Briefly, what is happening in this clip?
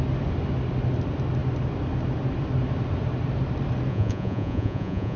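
Steady drone inside a car cruising on a highway: a low engine and drivetrain hum under tyre and road noise, with a few faint ticks.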